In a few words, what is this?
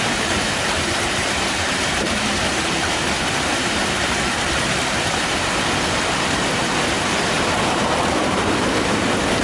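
stream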